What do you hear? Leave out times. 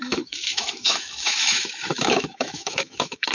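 A plastic bottle and a plastic basin being handled while flour is shaken out of the bottle into the basin: irregular taps, knocks and crinkles, with short pauses between them.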